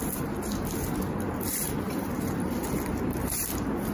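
Freshly pan-fried scallion pancake torn apart by hand, its crispy flaky layers crackling, with sharper crunches about one and a half and three and a half seconds in.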